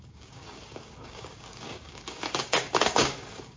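Thin packaging wrap crinkling and rustling as hands dig through it inside a cardboard box: light scattered crackles, then a loud flurry of crinkles about two seconds in, lasting about a second.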